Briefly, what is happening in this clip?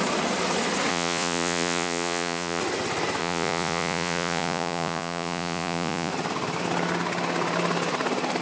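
UH-60 Black Hawk military helicopter flying low and hovering over a pond, its rotor beating loud and steady.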